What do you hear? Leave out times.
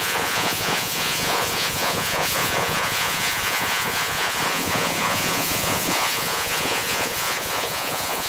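Hot-water pressure washer jet hissing steadily as it sprays the metal of a semi truck's chassis, water spattering off the surfaces.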